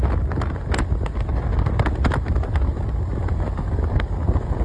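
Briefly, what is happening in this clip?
Low rumble of wind and road noise on a phone microphone in a moving car, with many crackles.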